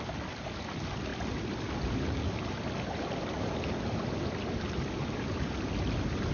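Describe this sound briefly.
Lake Michigan waves breaking and washing over a rocky, cobbled shore, water rushing and trickling between the stones.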